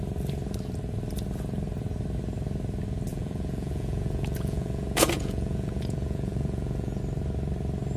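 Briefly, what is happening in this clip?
A motor engine running steadily, a low even drone with several held tones.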